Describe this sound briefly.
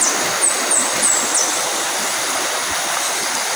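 Steady rushing of a shallow, rocky river.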